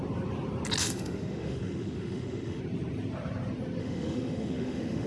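Steady low rumble of city traffic heard from high up, with one brief hiss about half a second in.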